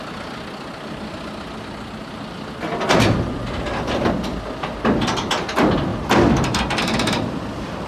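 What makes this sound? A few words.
tractor engine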